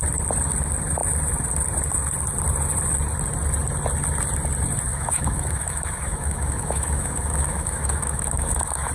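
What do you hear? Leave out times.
Outdoor harbour-side ambience: a steady low rumble with scattered faint ticks.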